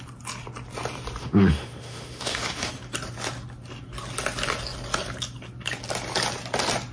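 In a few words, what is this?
potato chip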